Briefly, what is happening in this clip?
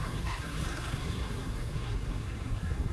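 Steady low rumble of street traffic and vehicle noise while moving along a road.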